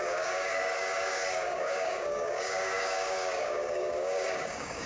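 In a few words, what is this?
steam whistle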